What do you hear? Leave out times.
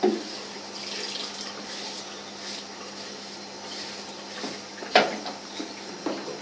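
Tap water running steadily into a tub while a wet Yorkshire terrier puppy is scrubbed by hand.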